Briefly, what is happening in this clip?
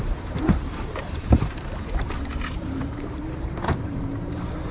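Sailing yacht under way under sail, engine off: a steady rumble of wind on the mast-mounted microphone and water along the hull, with scattered clicks and knocks from deck gear.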